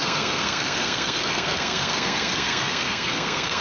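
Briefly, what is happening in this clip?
Hornby OO gauge model of a BR 38xx steam locomotive hauling a long goods train past on sectional track: the steady whirr of its small electric motor and the rattle of the wagons' wheels running over the rails.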